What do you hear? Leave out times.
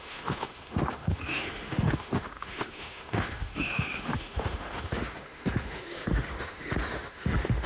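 Footsteps of a hiker walking downhill on a rocky trail of gravel and dry grass.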